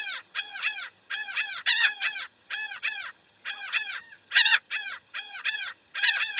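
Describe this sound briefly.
Laughing gull calls.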